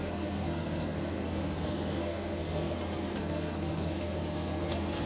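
Electric mixer running steadily, beating cake batter, with a few faint ticks in the second half.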